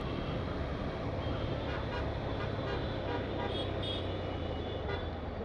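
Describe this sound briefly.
Honda CB Hornet 160R's single-cylinder engine running steadily at cruising speed, under steady wind and road noise.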